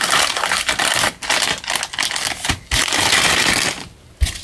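Stack of baseball trading cards rustling and sliding against each other as they are handled in a gloved hand, in short irregular scrapes that stop about four seconds in.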